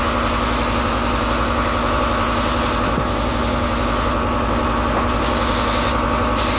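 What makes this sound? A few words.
spray gun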